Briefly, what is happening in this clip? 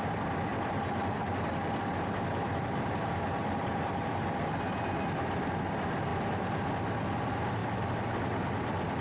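Kurganets-25 tracked armoured personnel carrier driving past, its heavy engine and tracks making a loud, steady rumbling noise.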